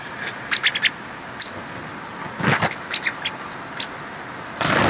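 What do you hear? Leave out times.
Sparrows feeding give short, sharp, high chips and ticks in scattered clusters over a steady background hiss.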